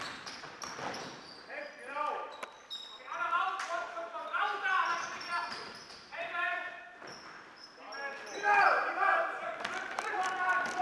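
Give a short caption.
Basketball being dribbled on a sports-hall floor, with repeated sharp bounces, short high sneaker squeaks, and players' voices calling out, all echoing in the hall.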